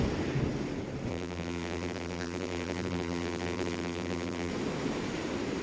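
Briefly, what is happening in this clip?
Ocean surf washing and breaking against the rocks below, with wind rumbling on the microphone.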